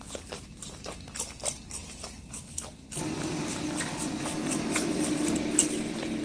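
A dog licking and lapping ice cream from a small plastic cup, a run of quick wet clicks from its tongue. About three seconds in, a louder, steady low droning sound joins in.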